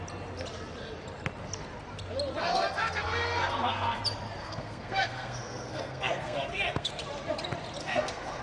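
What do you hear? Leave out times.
Footballers shouting and calling to each other during play, with sharp thuds of the ball being kicked scattered through.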